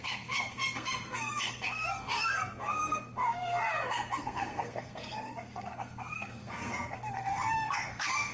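Boston Terrier puppy whining and squeaking in a run of short, high cries that rise and fall in pitch, with louder, sharper yips near the end.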